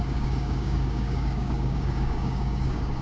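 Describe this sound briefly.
Caterpillar bulldozer diesel engine running steadily.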